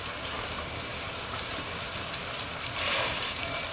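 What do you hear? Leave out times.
Ground spicy Italian sausage sizzling in hot oil in a pot.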